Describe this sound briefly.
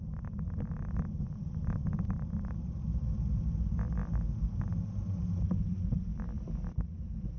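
Wind rumbling over the microphone of a bike-mounted camera while riding, with frequent short knocks and rattles as the bicycle rolls over wet road and paving.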